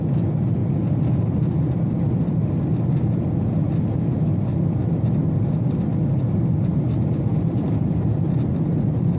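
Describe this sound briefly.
Steady cabin noise of a jet airliner in flight: the even, low rumble of the engines and airflow, unchanging throughout.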